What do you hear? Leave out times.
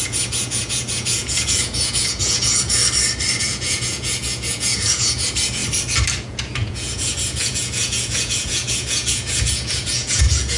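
Wicked Edge sharpener's 600-grit abrasive paddles stroked quickly and steadily along both sides of a clamped knife blade: an even, rasping scrape of steel on abrasive.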